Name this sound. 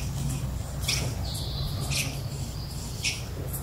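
squirrel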